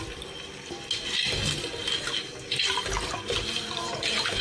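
Wooden spatula stirring sugar and water in a steel pot, the liquid swishing and the spatula brushing the pot in strokes about every second and a half, with the sugar not yet dissolved for the syrup.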